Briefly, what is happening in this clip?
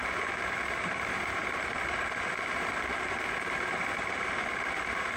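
MAS VR 4 radial arm drill running with its spindle power feed engaged at the minimum feed rate: a steady, even mechanical running sound from the drill head's motor and gearing.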